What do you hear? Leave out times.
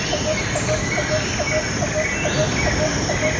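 Mountain stream running steadily over rocks, with birds calling over it.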